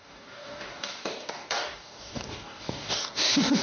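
A few soft, breathy exhales after a strenuous set of leg exercise, then a burst of laughter near the end.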